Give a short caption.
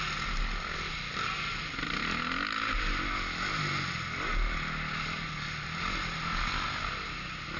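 2005 Honda CRF450R's single-cylinder four-stroke engine revving up and falling off again and again as the dirt bike is ridden hard around a motocross track.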